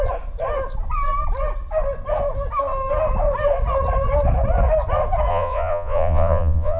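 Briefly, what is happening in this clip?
Several rabbit-hunting dogs baying together in a dense, continuous chorus.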